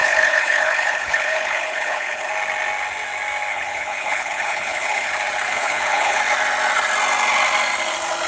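Hart cordless reciprocating saw, the brushed base model, running steadily under load as its blade cuts through a rusted steel exhaust pipe. About two-thirds of the way through, one tone in the whine slides down in pitch.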